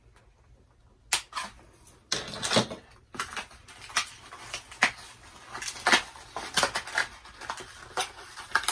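Doll packaging sleeve being handled and pulled apart as a doll is drawn out of it: crinkling and rustling with many sharp crackles and clicks, starting about a second in.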